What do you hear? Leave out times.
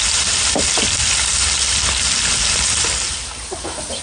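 Diced fat sizzling hard in a hot pan as it renders, stirred with a wooden spoon.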